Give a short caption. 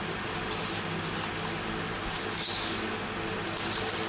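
Stiff cardstock being handled.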